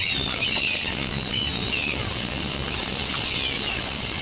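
Birds chirping, with short high calls and trills scattered through, over a steady faint hiss.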